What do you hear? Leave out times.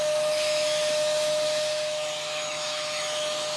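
Dyson vacuum cleaner running with a steady high whine over a rushing hiss as its hose sucks debris out of a car's front radiator intake.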